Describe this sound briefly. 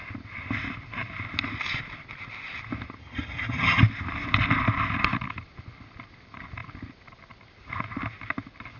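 Water lapping and gurgling around a small fishing boat, with irregular rustles and knocks from handling the fly rod and line close to the microphone.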